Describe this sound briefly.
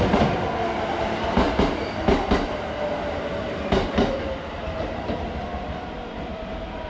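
Limited express electric train running past on the station tracks, its wheels clacking over rail joints.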